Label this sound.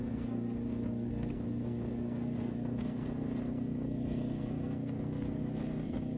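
motorcycle engine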